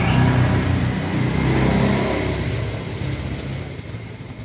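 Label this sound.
vehicle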